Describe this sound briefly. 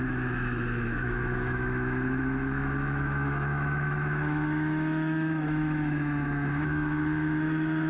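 Onboard sound of a small youth racing motorcycle's engine at race pace.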